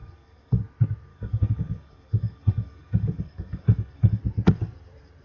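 Computer keyboard being typed on: an irregular run of dull key taps over about four seconds as a password is entered, ending in one sharper click.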